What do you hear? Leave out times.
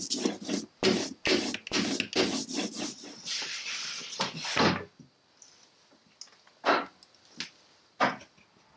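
Lino-cutting gouge scraping and clicking as it carves a linoleum block.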